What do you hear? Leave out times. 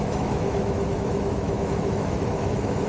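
Electric train running along the line, heard from the driver's cab: a steady low rumble of wheels on rail and running gear.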